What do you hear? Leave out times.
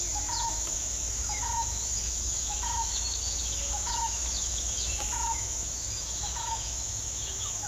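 Forest ambience: a steady high insect drone.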